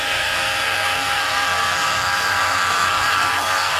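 Electric hair clipper running with a faint, steady buzz while cutting close to the scalp, blending out a guideline in a skin fade; its tone shifts briefly near the end.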